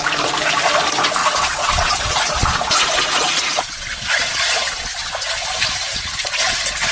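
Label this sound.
water tap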